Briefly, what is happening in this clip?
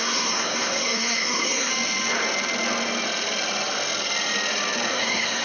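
Wood lathe running while a turning gouge held on the tool rest cuts into a spinning disc of pale wood, throwing shavings: a steady, unbroken cutting noise over the lathe's motor hum.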